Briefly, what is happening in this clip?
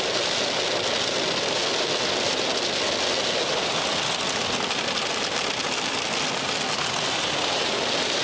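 Hail pelting the car's roof and windshield in a dense, steady patter, mixed with tyre and road noise on the hail-covered highway, heard from inside the moving car.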